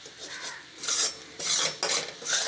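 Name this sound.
spatula stirring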